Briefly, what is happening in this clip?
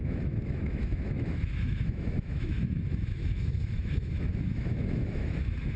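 Wind rushing over a helmet-mounted camera's microphone during a fast mountain-bike descent, mixed with tyre noise from loose rock and gravel.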